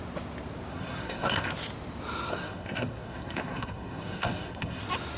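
Pliers working the hose clamps and hoses on a plastic coolant degas bottle: a scatter of sharp metallic clicks and small clatters, the loudest about one and a half seconds in and again near the end.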